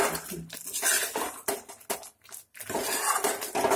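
Metal ladle scraping and stirring thick pineapple halwa in an aluminium kadhai, in irregular strokes with a short pause about halfway. The halwa is being roasted until it thickens and leaves the sides of the pan.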